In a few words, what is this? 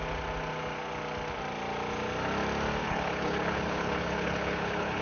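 generator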